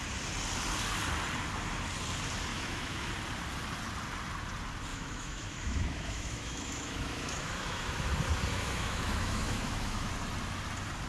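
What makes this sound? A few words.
traffic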